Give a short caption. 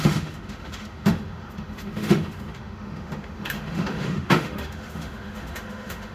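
Irregular metal clanks and knocks as aluminium chequer-plate floor panels of a Waltzer ride are handled and fitted into place.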